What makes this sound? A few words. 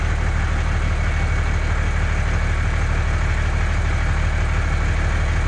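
truck engine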